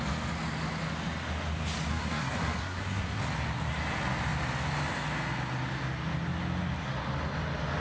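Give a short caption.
Several race trucks' large diesel engines running as the pack drives past, a loud, steady, low engine sound.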